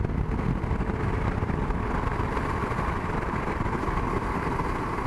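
Suzuki V-Strom SX 250 motorcycle being ridden: steady engine and wind noise, cutting off suddenly near the end.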